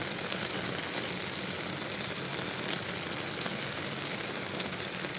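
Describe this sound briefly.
Eggplant and minced pork cooking in a stainless steel pot, sizzling steadily in its seasoned liquid.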